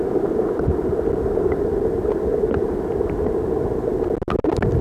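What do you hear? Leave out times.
Rushing river rapids heard through a submerged camera: a steady, muffled, dull rush of water, dotted with frequent sharp clicks and knocks.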